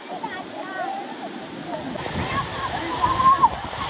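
Waterfall pouring into a pool, a steady rush of water, with splashing and several voices calling out over it.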